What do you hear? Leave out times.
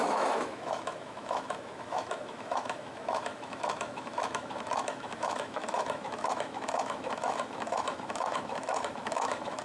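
Homemade Pringles-can low-temperature-difference Stirling engine, heated by a tea light, running with a rhythmic clicking from its wire crank and linkage.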